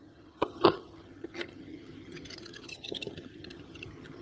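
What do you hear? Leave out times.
Hands working a graphics card's metal mounting bracket and its small screws: scattered light clicks and taps of metal.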